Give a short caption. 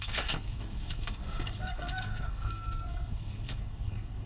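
Dry grass and twigs rustling and snapping with sharp clicks as kindling is handled, over a low rumble.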